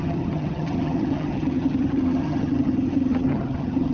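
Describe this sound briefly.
Yamaha WR450F four-stroke single-cylinder dirt bike engine running steadily under load.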